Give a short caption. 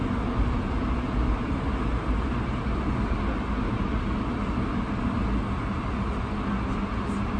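Cabin noise of an Airbus A220-300's Pratt & Whitney PW1500G geared turbofans running steadily at low power, with a constant low hum under a rushing noise, as the aircraft taxis.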